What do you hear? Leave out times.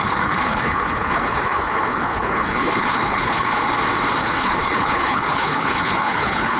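A vehicle driving along a road.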